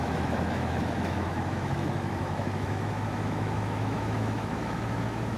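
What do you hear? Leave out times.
Vintage tractor engine labouring under load while pulling a weight sled.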